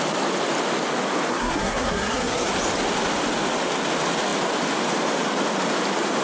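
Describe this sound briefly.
Steady rushing of a fast-flowing river around the wading angler, an even wash of current and riffles.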